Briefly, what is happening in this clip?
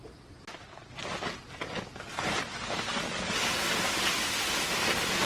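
Dry rice husks pouring in a stream onto a growing pile in a mesh-sided box.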